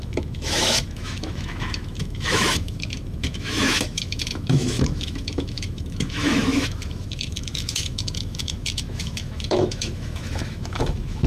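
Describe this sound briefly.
Plastic shrink wrap being slit with a box cutter and pulled off cardboard trading-card boxes, with rustling, scraping and several sharp knocks as the boxes are handled and set down.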